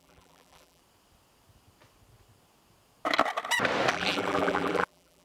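Skateboard in a concrete bowl: a quick clatter of hard hits, then a loud scraping grind. It starts and stops abruptly, lasting just under two seconds.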